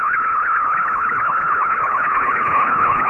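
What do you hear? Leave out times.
Shortwave data signal of an MFSK64 picture transmission being received: a warbling tone near 1 kHz that wanders in pitch with the image being sent, with a fast flutter, over a hiss of band noise.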